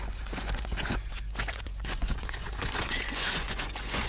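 Handling noise on the camera's microphone: close rustling, scraping and crackling of a hand and sleeve rubbing against the camera and its mount, full of sharp clicks.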